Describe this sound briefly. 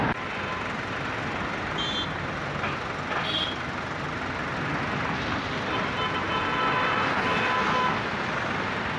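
A sport motorcycle's engine revving hard.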